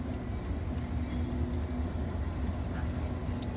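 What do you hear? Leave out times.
Freight train led by EMD SD40-2F diesel locomotives approaching and passing close by, the engine rumble and wheel noise growing steadily louder.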